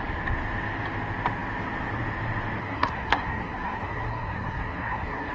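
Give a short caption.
Steady mechanical hum from the hot Dodge Charger's engine bay. A few light clicks sound as the coolant reservoir's pressure cap is twisted and lifted off to let pressure out of the overheated cooling system.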